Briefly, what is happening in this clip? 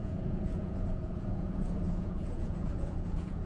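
Steady low engine and road rumble of a TransJakarta bus, heard from inside the moving bus in heavy traffic.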